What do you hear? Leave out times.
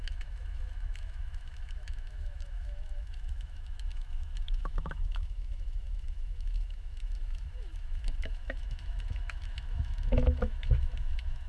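Muffled underwater ambience picked up through a camera's waterproof housing: a steady low rumble with faint steady whining tones and scattered small clicks.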